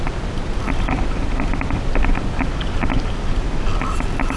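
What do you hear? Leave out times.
Small waves slapping and tapping against a plastic fishing kayak's hull in quick, irregular clusters of clicks.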